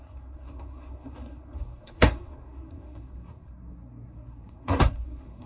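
Dometic RV refrigerator door pulled open with a sharp clack about two seconds in, then shut with a second clack about four and a half seconds in.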